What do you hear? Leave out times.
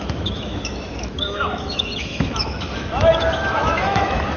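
Basketball bouncing on a hardwood gym floor, with sneakers squeaking as players run and cut.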